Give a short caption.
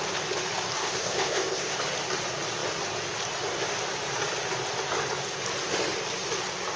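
Continuous splashing and churning water from several swimmers flutter-kicking with kickboards in a pool.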